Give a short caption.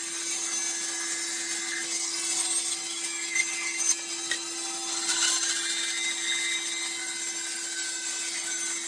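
Bandsaw running with a steady hum while its blade cuts a curved line through a wooden board, the cutting hiss swelling and easing as the board is steered along the curve.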